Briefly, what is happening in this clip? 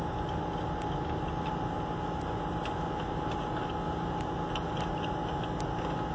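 Steady mechanical hum of a 30-ton rooftop HVAC unit running.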